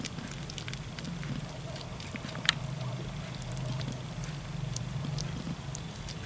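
Cat purring, a low steady rumble, under scattered faint crackling clicks from the nursing kittens and the fur being stroked; one sharper click about two and a half seconds in.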